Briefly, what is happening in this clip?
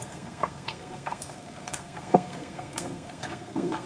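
Close-miked eating sounds: irregular wet clicks and smacks of chewing puri soaked in curry, with the soft squish of fingers tearing the puri.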